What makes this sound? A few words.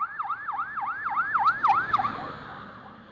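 siren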